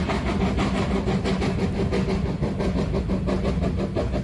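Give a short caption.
Narrow-gauge steam locomotive working a passenger train.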